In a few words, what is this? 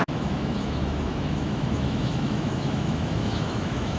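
road traffic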